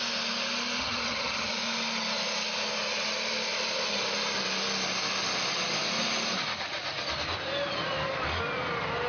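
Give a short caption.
John Deere super stock pulling tractor's turbocharged diesel engine, first held at a steady high idle on the line.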